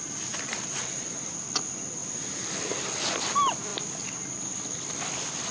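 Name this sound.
animal call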